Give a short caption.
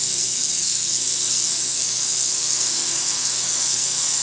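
CNC plasma torch cutting steel plate: a steady hiss of the arc and compressed air.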